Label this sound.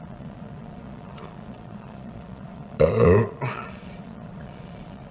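burp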